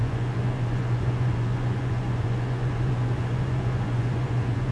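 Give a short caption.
Steady low hum with faint hiss underneath: quiet room tone.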